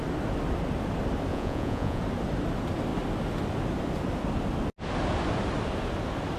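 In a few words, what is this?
stream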